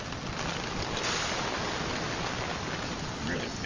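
Overhead garden sprinkler's water pattering on foliage as an even, rain-like hiss, briefly louder and brighter about a second in.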